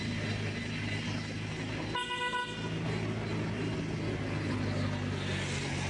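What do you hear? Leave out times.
A motor vehicle's engine running steadily.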